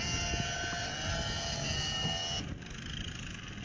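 Mini bike engines running during a ride, with a steady, slightly wavering engine whine over a rough low rumble of wind and road noise. The higher whine cuts off abruptly about two and a half seconds in.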